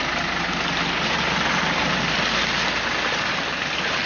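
Heavy rain falling, an even steady hiss.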